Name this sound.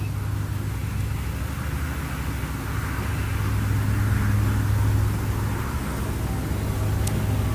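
engine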